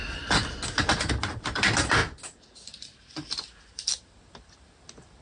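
Hands handling and opening a cardboard figure box: a quick run of light clicks, taps and scrapes over the first couple of seconds, then a few scattered clicks.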